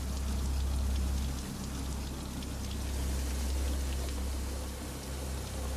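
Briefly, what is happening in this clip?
Steady heavy rain falling.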